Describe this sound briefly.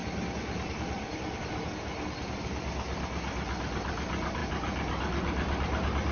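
Band sawmill cutting through a teak log: the steady noise of the running saw.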